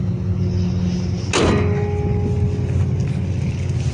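A car hood slammed shut once: a sharp bang with a short metallic ring dying away, over a steady low hum.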